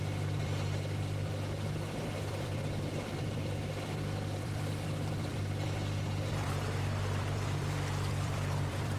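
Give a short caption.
Boat engine running at a steady pace.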